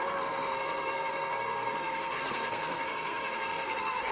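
AEG twin-18V battery post hole borer's electric motor spinning the auger at its fastest speed, a steady whine after finishing its spin-up, then stopping suddenly near the end. The auger is being spun to fling clinging clay off it, and the speed is not enough to throw it clear.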